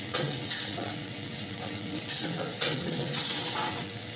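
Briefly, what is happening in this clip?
Metal ladle stirring and scraping in a large steel pan of food cooking on the stove.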